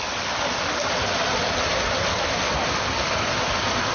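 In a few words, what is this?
water splashing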